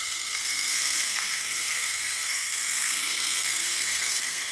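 Small electric motor of a Carrera Hybrid toy race car running under throttle as it laps the track: a steady hiss with a faint hum that rises and falls, and a few faint ticks.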